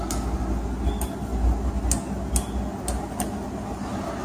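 A small handlebar push-button on an electric ATV being pressed repeatedly: about six sharp, faint clicks at uneven intervals, two of them with a brief high tone.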